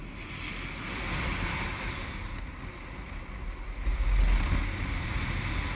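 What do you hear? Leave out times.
Wind rushing over the microphone of a GoPro on a paraglider in flight.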